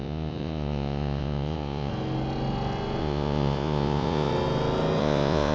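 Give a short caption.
Formula 1 car engine note climbing slowly and steadily in pitch, with no gear changes, growing slightly louder.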